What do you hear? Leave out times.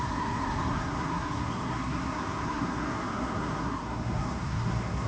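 Mercury inboard boat engine with a sterndrive, running steadily slightly above idle as it warms up after its first start of the season.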